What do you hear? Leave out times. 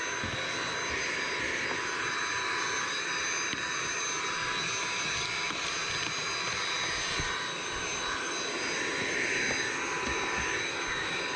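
Vacuum cleaner running steadily with a high, even motor whine, vacuuming out an opening low in a wall.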